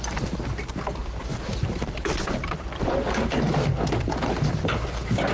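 Scattered clicks, knocks and rustling as soldiers handle web gear and weapons on grass, over a steady low hum.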